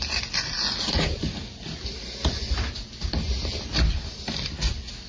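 A new plastic spice jar being handled and opened on a table: scattered clicks and knocks, the sharpest about a second in, at two and a half seconds and at four seconds.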